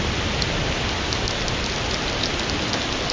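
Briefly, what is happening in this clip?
Steady hiss of falling snow and ice in a winter storm, with a few faint ticks.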